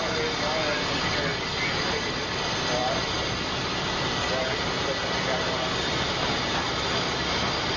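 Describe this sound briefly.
A steady engine drone runs throughout, with faint voices in the distance.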